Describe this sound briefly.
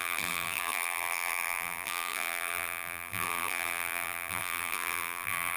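Squash rally: the ball cracking off rackets and the walls in quick succession, each hit echoing round the enclosed court.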